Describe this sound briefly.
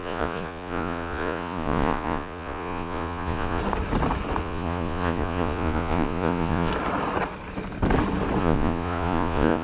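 A Propain Hugene enduro mountain bike descending a rough trail, heard from the rider's action camera: wind buffeting the microphone over the steady rumble of tyres on the ground, with frequent knocks and rattles from the bike over bumps.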